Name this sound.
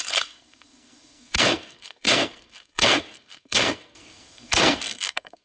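rifle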